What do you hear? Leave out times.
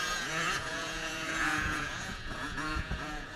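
Several pit bike engines revving as the bikes ride past, their pitch rising and falling over one another as the riders open and close the throttle.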